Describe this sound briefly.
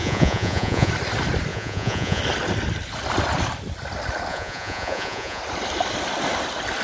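Small waves of a calm sea breaking and washing up a fine-pebble shore.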